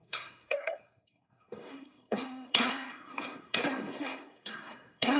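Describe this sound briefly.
Metal spoon stirring flour into ghee in a metal pot, scraping the pot's sides and bottom. A few light clinks come first.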